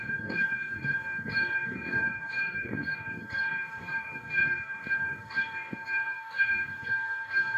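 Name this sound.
crossing bell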